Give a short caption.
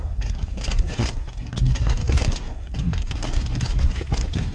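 Downhill mountain bike clattering down a rocky trail: tyres crunching over stones and dirt, with rapid irregular knocks and rattles from the bike.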